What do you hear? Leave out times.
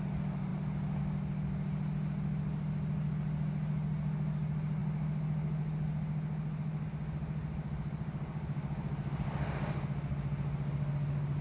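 Saloon of a British Rail Class 156 Super Sprinter diesel multiple unit running at speed: a steady low drone from the coach's underfloor six-cylinder Cummins diesel engine and running gear.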